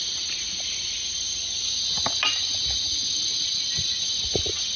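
Steady high-pitched insect chorus, with one sharp click about halfway through.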